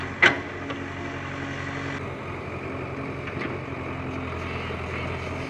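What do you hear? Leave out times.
Tata Hitachi EX70 mini excavator's 58 HP diesel engine running steadily as it works soil.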